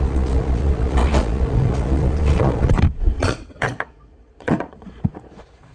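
Household knocks and clunks over a steady low hum, with a cluster of sharp knocks about two and a half to four seconds in; after them the hum stops and only a couple of faint clicks remain.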